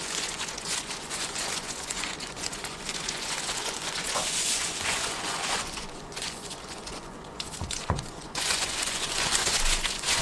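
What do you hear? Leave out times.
Plastic wrap and disposable plastic gloves crinkling and rustling as food is handled and rolled by hand, with a few soft knocks.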